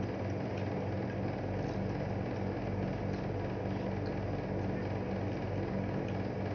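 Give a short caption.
Steady low machine hum, like a small appliance motor running, with a few faint light clicks.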